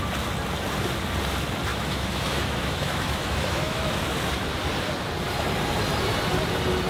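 A center-console boat with four outboard engines running past at cruising speed, its wake and hull wash hissing steadily, with wind buffeting the microphone.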